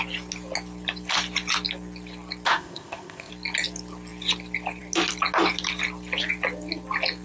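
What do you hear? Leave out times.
Close-miked chewing and wet mouth sounds of a person eating fried rice and General Tso's chicken, with scattered small clicks of a fork against a plastic takeout tray.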